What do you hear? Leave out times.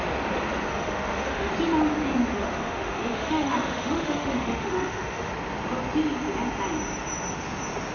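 Steady running noise of a JR 721 series electric train pulling away down the line, slowly fading, with low voices faintly heard over it a few times.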